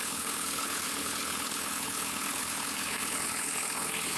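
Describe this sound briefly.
Swaraj 855 tractor's three-cylinder diesel engine running steadily at about 1,600 rpm, driving a generator through its PTO shaft.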